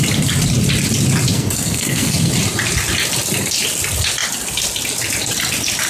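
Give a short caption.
Heavy monsoon downpour: rain pouring in a sheet off a roof eave and splashing, a steady rushing hiss.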